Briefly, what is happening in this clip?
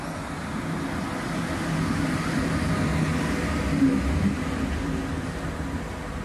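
Locomotive-hauled passenger train pulling into the station alongside the platform.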